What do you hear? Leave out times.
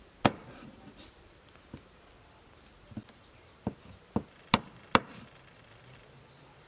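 Meat cleaver chopping small soldier fish on a wooden cutting board, with sharp separate blows.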